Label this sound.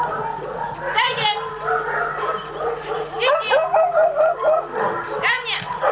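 dog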